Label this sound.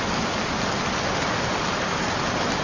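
rain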